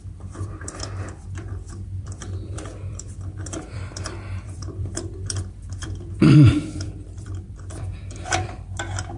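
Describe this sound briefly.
Metal hand tools clicking and clattering as a socket wrench on a long extension loosens a spark plug from its well in a four-cylinder engine.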